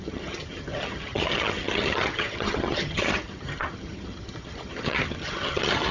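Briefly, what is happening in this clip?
Black nylon tactical bag being handled close up: irregular rustling and brushing of the fabric and strap, with a few sharp clicks.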